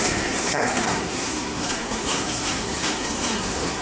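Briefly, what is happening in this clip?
A ridden horse's hoofbeats on the soft sand footing of an indoor arena. Two short vocal sounds.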